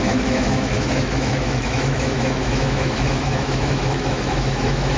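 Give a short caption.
Classic muscle car engines running as the cars cruise slowly past one after another, a steady low engine rumble.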